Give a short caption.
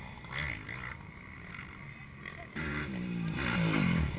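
Motocross dirt bike engines revving as riders come down the track, the pitch rising and falling through the gears.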